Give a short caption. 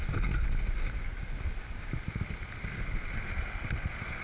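Jeep Wrangler's engine running as it creeps up and past on a gravel track.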